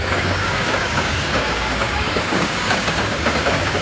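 Radio-controlled derby cars running and ramming each other on a concrete floor: a steady rattling clatter of wheels and plastic bodies, with thin high motor whines that rise and fall and a few knocks from collisions.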